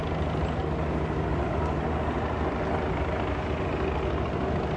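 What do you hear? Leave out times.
Steady city ambience dominated by a constant low engine hum from motor vehicles, holding even without letting up.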